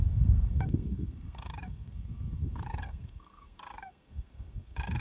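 Large waterbirds calling, four short honking calls about a second apart, over wind rumbling on the microphone.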